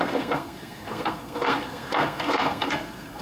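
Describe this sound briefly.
Hand ratchet and half-inch socket loosening and removing the bolts on a snowblower's steel side panel: irregular metal clicks and clinks in short runs.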